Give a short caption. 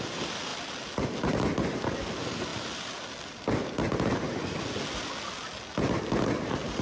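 Fireworks display.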